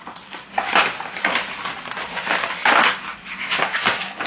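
Paper sheets and packaging rustling and crinkling as they are handled and pulled out of a pack, with a few louder rustles, the loudest about three seconds in.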